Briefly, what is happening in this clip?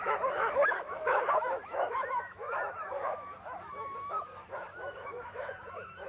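A team of harnessed Alaskan husky sled dogs barking, yipping, whining and howling all at once in a continuous, overlapping din: the excited clamour of sled dogs hitched up and eager to run before the race start.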